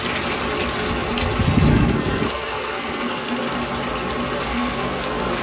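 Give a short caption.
Grey wastewater pouring steadily out of a drain pipe while a drain-cleaning line works inside it, over a steady machine hum.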